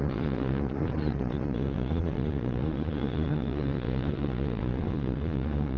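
Motorcycle riding at a steady road speed: a dense, even rush of wind and engine noise that does not change.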